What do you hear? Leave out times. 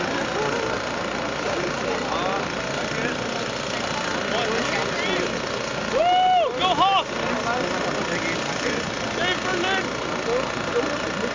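A crowd of many people talking at once, over the steady sound of a vehicle engine idling.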